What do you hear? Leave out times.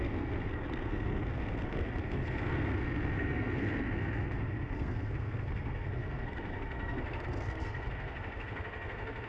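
A vehicle engine running steadily, with a thin steady whine above it.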